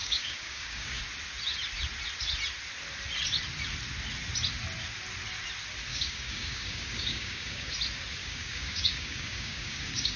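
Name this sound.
bird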